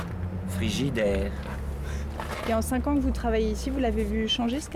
Quai de Rouen, Roubaix, France - Léquipe dentretien du canal
Interview de Didier qui travaille à l'entretien et au nettoyage du canal